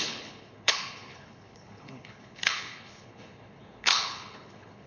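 Four suppressed shots from a Ruger 10/22 Takedown with its factory integrally suppressed barrel, a .22 LR rifle, fired at an uneven pace. Each report is quiet for a gunshot and rings off the walls of an indoor concrete range.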